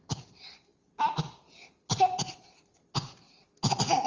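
A child coughing in short separate bursts about a second apart, coming closer together near the end.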